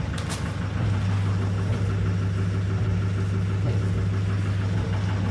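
City bus engine idling steadily, heard from inside the passenger cabin as a constant low hum, with a brief light click about half a second in.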